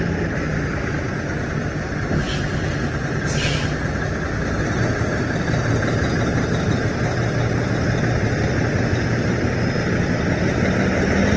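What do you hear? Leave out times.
Semi truck's diesel engine running with a steady low rumble.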